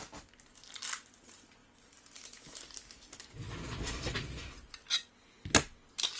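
Packaging being handled: about a second of crinkling and rustling around the middle, then three sharp clicks or taps close together.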